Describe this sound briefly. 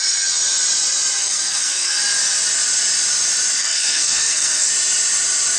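Handheld angle grinder cutting through a thermal-faced stone slab.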